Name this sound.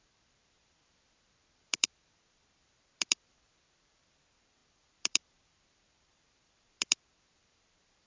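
computer mouse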